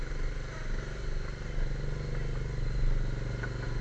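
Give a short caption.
Avant 218 compact loader's engine running steadily, its pitch wavering up and down as the loader drives and works its bucket.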